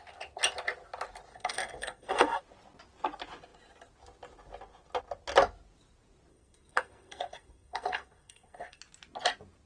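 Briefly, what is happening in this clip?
Irregular wooden clicks, knocks and rattles of an old violin being taken apart by hand: pegs turned in the pegbox, fittings removed and the detached neck worked loose from the body.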